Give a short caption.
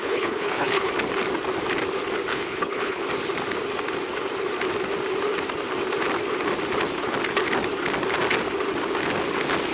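Steady rolling noise of a road bicycle on a concrete road, heard through a bike-mounted camera: tyre hum and wind, with scattered sharp clicks.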